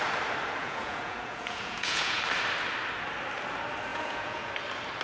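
Ice hockey play on the rink: a sharp clack of stick on puck about two seconds in, followed by a hissing scrape of skates on the ice, with lighter knocks before and after over a steady arena background.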